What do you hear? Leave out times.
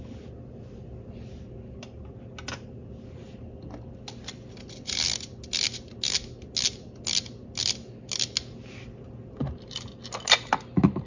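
Small plastic toys handled on a tabletop.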